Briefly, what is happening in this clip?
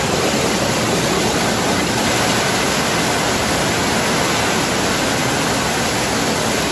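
Typhoon wind and heavy rain making a loud, steady rushing noise.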